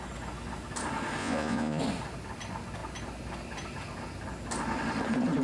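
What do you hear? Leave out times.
Assisted breathing on a home ventilator.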